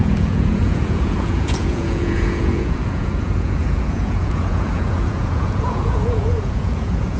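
Outdoor road-traffic ambience: a steady low rumble of passing cars, with a brief sharp click a little under two seconds in.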